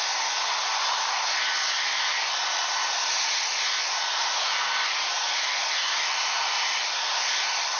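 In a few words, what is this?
hair dryer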